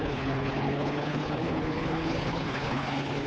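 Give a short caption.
Rally car engine at full throttle on a special stage, revving hard and jumping in pitch as it shifts through the gears.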